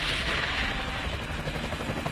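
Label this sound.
helicopter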